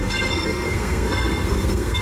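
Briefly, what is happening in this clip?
Disneyland Railroad steam train approaching and crossing a steel trestle bridge.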